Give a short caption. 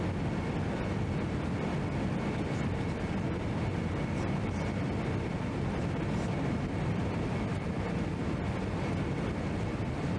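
Inside the cabin of a Boeing 767-300ER during the takeoff roll: the twin turbofan engines spool up to takeoff thrust with a steady loud rumble.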